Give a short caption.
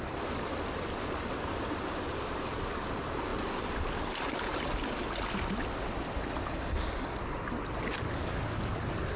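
Kern River water running steadily as an even rush of noise.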